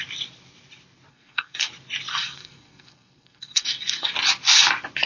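Pages of a hardcover picture book being turned and handled: faint paper rustles and a few soft clicks, the loudest rustle about four and a half seconds in.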